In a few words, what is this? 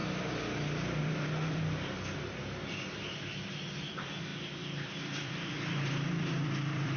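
hum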